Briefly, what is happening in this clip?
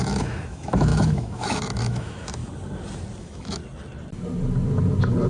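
A small fish splashing back into the lake beside a plastic kayak.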